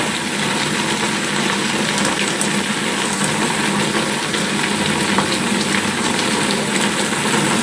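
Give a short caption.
Okro stew simmering in a pan under a freshly added layer of jute mallow leaves: a soft, steady bubbling with a few faint small pops.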